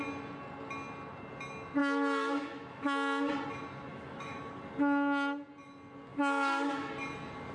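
Locomotive air horn sounding a series of short blasts, five in all, each a steady multi-note chord cut off sharply, over the rumble of the approaching train.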